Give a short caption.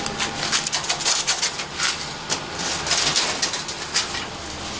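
Kitchen handling noise: crusty baked baguettes knocking and rubbing against each other and against aluminium trays as they are gathered by hand, many small knocks and clatters over a steady low hum.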